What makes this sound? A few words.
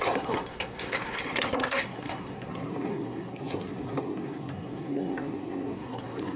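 boat engine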